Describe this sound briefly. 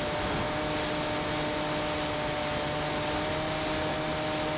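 Model airplane's motor and propeller heard from on board, running at a steady pitch.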